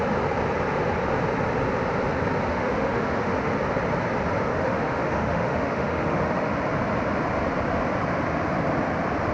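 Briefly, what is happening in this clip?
Steady rushing of creek water pouring over a low, wide rocky waterfall.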